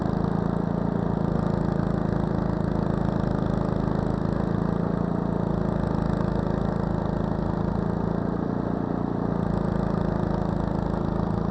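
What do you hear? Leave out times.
Snowblower engine running steadily under load while the machine throws snow out of its chute.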